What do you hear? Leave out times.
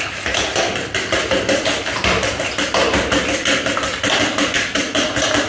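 Fork beating raw eggs in a plastic mixing bowl: a quick, steady rhythm of clicks as the fork strikes the side of the bowl with each stroke.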